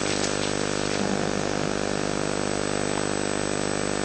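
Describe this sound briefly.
A steady hum with many even overtones and a thin high whine throughout.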